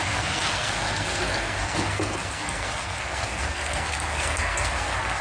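Light rain falling: a faint, steady patter with scattered drop ticks.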